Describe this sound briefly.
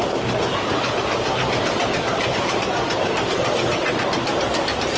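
Mall escalator running, a steady low hum with a fast, even clacking from its steps, over the murmur of shoppers' voices.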